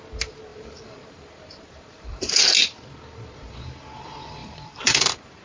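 Pearl beads clicking and rattling against each other and the tray as fingers pick them out, in two short bursts, one about two and a half seconds in and one near the end, after a faint single click.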